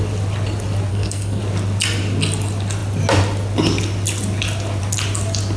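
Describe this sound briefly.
Fingers squishing and mixing rice with kadhi on a steel plate: irregular wet clicks and squelches of eating by hand. A steady low hum runs underneath.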